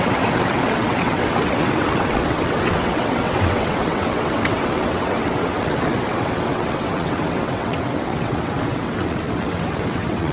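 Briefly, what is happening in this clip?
A creek flowing steadily over stones, an even rush of water.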